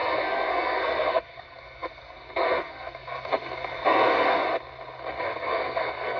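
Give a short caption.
Yaesu FT-8900 mobile radio receiving the International Space Station's FM repeater downlink: bursts of hissing static that cut in and out abruptly many times as the squelch opens and closes on a weak signal.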